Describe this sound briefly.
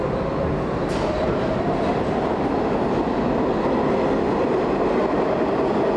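Vintage R33/R36 subway train accelerating.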